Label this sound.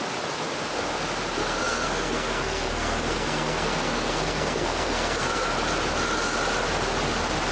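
river rapids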